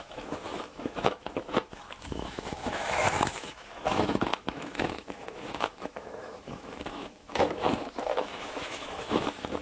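Soft, foamy green ice being bitten and chewed: an irregular run of crisp crunches and crackles.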